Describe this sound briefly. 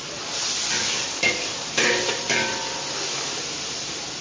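Metal spatula stirring and scraping a blended chilli, garlic and onion paste sizzling in oil in a large wok.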